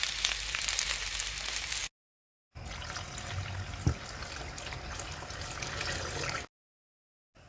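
Chicken pieces frying in a pan, a dense crackling sizzle for about two seconds. Then a stream of water poured into a pan of simmering spiced sauce, a steady splashing pour for about four seconds.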